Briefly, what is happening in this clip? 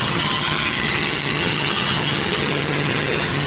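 Road traffic.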